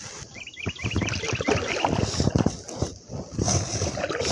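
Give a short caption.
Sit-on-top fishing kayak on a river: water sloshing and splashing at the hull, with scattered knocks and clatter from the plastic hull and gear, in uneven bursts.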